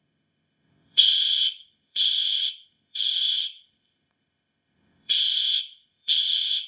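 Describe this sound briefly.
System Sensor SpectrAlert Advance P2R horn strobe sounding its horn at full volume, really loud and high-pitched.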